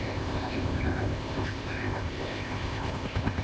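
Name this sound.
train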